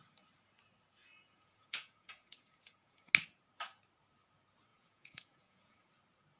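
Small handling clicks from a flint lighter and plastic beads: five or so sharp clicks, the loudest about three and a half seconds in, as the lighter is struck to melt the end of a macrame cord and fix a bead on it.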